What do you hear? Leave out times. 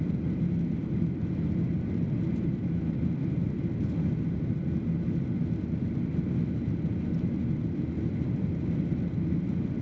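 Steady cabin noise of a Boeing 737-800 in flight, heard inside the cabin over the wing: the low, even rumble of its CFM56-7B engines and rushing airflow.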